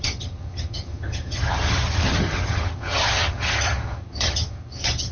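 Grooming shears snipping a dog's head fur in short, sharp, irregular cuts, several coming in quick pairs, with a soft rustle between the cuts.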